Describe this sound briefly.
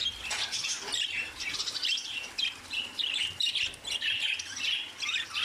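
A breeding-room flock of budgerigars chattering nonstop: many overlapping chirps, warbles and squawks with no break.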